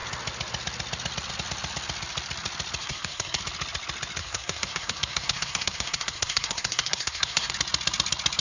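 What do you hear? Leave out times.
1981 Triumph Bonneville T140's 750 cc air-cooled parallel-twin engine running steadily at idle through high-level slash-cut exhaust pipes, its airbox removed for an open pod-type air filter. The exhaust beat is even and regular.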